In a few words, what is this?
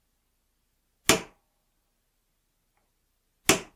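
hammer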